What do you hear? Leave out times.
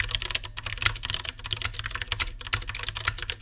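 Typing on a Mistel Barocco MD770 split mechanical keyboard with tactile Cherry MX RGB Brown switches, thick double-shot PBT keycaps and a metal mounting plate: a dense, unbroken clatter of keystrokes.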